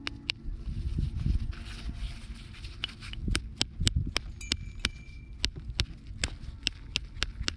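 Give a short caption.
Gloved hands handling and rubbing small corroded metal finds.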